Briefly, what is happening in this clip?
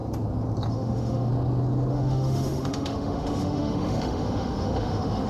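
Pickup truck on the move, heard from inside the cab.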